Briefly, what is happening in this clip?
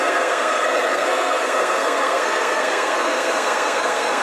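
Heat gun blowing steadily, a rush of hot air with a steady whine over it, shrinking 3/16-inch heat-shrink tubing over a sewing machine motor's lead wires.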